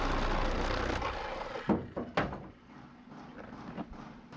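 A loud, steady rushing noise fades out over the first two seconds. Then two sharp knocks and a few lighter taps come as a thin panel is pried and pulled loose from a box truck's back wall.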